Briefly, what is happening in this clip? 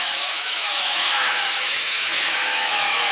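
Air-powered disc grinder with a coarse 24-grit pad grinding along the steel edge of a door skin to cut through the folded hem.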